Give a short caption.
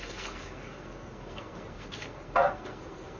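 Water dripping and splashing in buckets and pots, with scattered short clinks and knocks of the containers being handled.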